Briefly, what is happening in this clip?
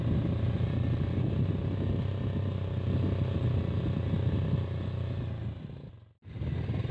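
Small underbone motorcycle's engine running steadily while riding, heard from on the bike with a dense rushing road noise.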